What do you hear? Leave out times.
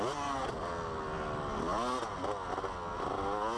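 Motocross dirt bike engine revving hard as it is ridden around a dirt track, its pitch climbing and dropping again and again with throttle and gear changes, heard close up from a camera on the rider.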